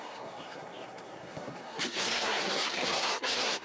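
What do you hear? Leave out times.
Strong wind buffeting the camera's microphone in gusts, with sharp pops and crackles.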